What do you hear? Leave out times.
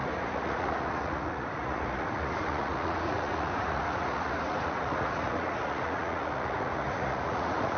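Continuous motorway traffic: cars passing at speed on both carriageways, their tyre noise merging into a steady wash.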